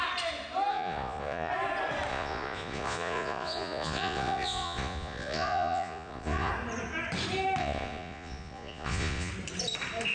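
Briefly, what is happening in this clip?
Basketball bouncing and being dribbled on a hardwood gym floor during play, with players' voices calling out throughout. The sound echoes in a large gymnasium.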